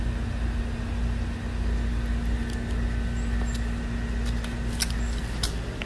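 Steady low mechanical rumble, with a faint steady hum that stops about five seconds in and a few light clicks.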